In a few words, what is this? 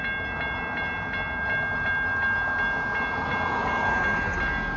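crossing bell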